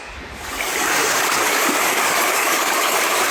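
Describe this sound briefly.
Flowing water of a stream.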